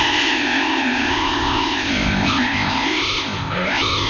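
Brushless motors and ducted propellers of a GEPRC Cinelog cinewhoop drone, whining steadily, the pitch wavering with the throttle. A little past three seconds in, the pitch drops sharply and climbs straight back as the throttle is cut and then raised again.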